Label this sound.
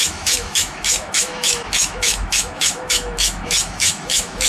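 ratchet wrench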